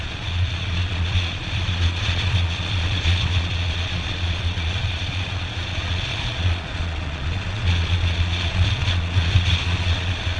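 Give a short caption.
Yamaha XT 600E motorcycle's single-cylinder four-stroke engine running at a steady cruising pace, with wind buffeting the microphone throughout.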